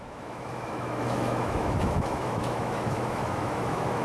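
Steady low rumble of outdoor background noise, fading in over the first second, with a couple of low thumps about two seconds in.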